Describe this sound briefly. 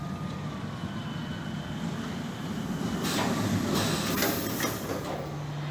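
Roller coaster train running into a magnetic eddy-current brake run, its wheels clattering on the track under a steady low hum.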